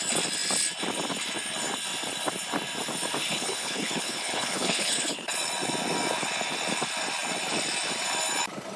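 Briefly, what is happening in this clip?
A machine runs steadily with a high whine.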